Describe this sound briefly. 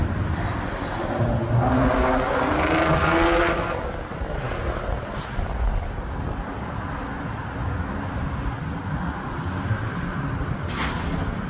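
Steady road traffic rumble.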